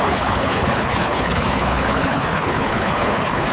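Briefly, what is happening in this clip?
City street traffic: a steady din of passing vehicles.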